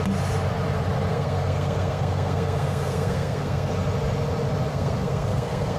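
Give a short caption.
Steady low mechanical hum of an empty bowling hall.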